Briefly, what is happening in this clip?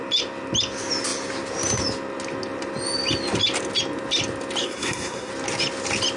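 Newly hatched duckling peeping: short, high cheeps in runs of several at a time, with pauses between the runs. A steady hum from the running incubator lies underneath.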